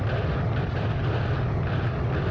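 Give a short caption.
Heavy wind noise on the microphone of a camera mounted on a road bike riding at about 55 km/h: a steady, loud low rumble with no break.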